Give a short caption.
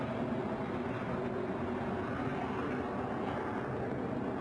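Fighter jet engine noise from a low-flying military jet: a loud, steady rush with no sharp blast standing out.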